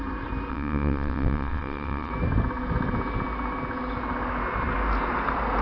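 Riding noise of an e-bike: wind rumbling on the microphone over the hum of rolling along pavement, with a faint steady high whine, getting a little louder near the end.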